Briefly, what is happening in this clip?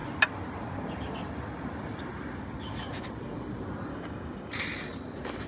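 Tableware at a food-stall table.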